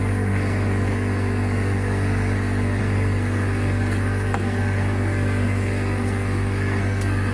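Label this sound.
machine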